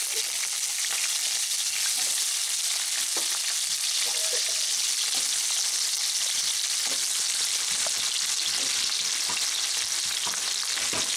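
Hot mustard oil sizzling steadily in a kadai as raw banana chunks are added to it, with scattered light knocks throughout.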